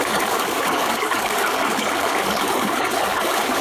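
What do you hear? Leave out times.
Water welling up through a shallow, rocky stream and running over the stones.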